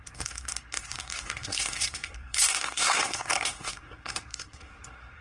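Foil wrappers of Donruss Optic football card packs crinkling and rustling as they are handled, with a louder rush of crinkling about two and a half seconds in.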